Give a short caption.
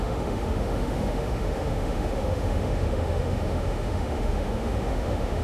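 Steady road traffic noise from nearby bridges.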